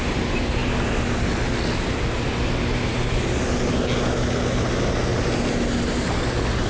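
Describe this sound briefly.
Loud, steady rush of water pouring through a spillway, with a low hum that comes and goes underneath.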